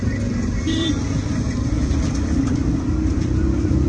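A motor vehicle's engine running close by, a low rumble with a steady hum that rises a little and then settles.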